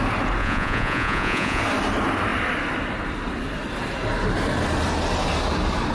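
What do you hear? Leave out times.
Road traffic passing.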